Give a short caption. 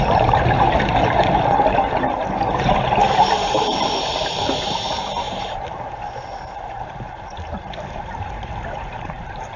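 Scuba regulator breathing underwater: a hissing inhale.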